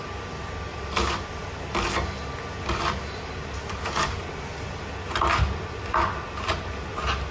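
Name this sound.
kitchen utensils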